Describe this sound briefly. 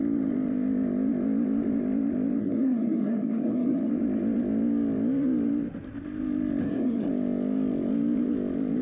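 Motorcycle engine under way, climbing in pitch as it is revved and dropping off briefly about half a dozen times as the throttle is shut for gear changes.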